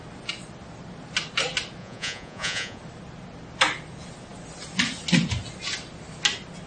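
A quiet room with a steady low hum, broken by scattered small clicks and taps, about a dozen in all. One louder, lower sound comes about five seconds in.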